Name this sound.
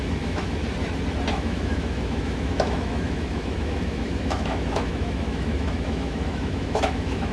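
knife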